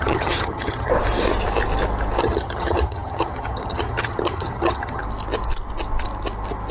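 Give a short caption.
Close-up eating sounds: noodles slurped off chopsticks.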